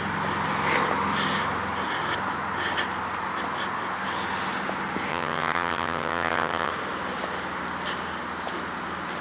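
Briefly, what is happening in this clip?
Outdoor neighbourhood ambience: a steady, high, pulsing insect trill over a low steady hum, with a few sharp clicks.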